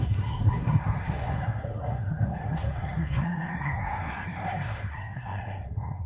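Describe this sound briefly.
A rooster crowing, with a few faint taps.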